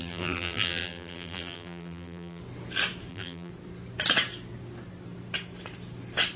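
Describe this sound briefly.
Irregular light clicks and clatters of small hard objects, over a faint steady hum.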